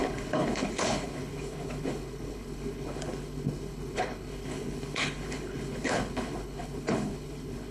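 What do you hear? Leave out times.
Fingers picking, prying and tapping at the cardboard door of an advent calendar.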